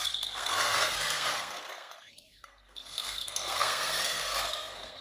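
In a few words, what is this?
toy mechanism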